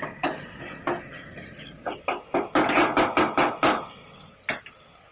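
A wooden spatula stirring and knocking against a stainless steel pot of sautéing onions and tomatoes: a few spaced knocks, then a quick run of about eight, and one more near the end.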